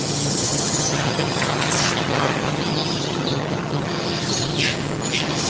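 Birds chirping in short high calls, with a couple of longer high trills, over a steady background hiss.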